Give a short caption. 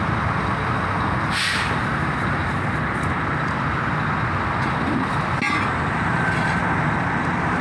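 Steady roadside traffic and vehicle engine noise.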